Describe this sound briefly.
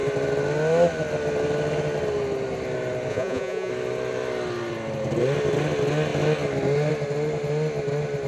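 Turbocharged Arctic Cat M8 snowmobile's two-stroke twin engine under load in deep powder.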